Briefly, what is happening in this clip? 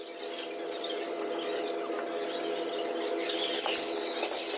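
Sneakers squeaking on a hardwood gym floor, short high squeals scattered through, over a steady hum.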